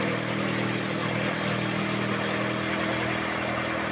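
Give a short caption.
Kutti machine (straw chopper) running at full speed. A steady engine drone sits under the continuous rushing hiss of chopped straw being blown out of its spout.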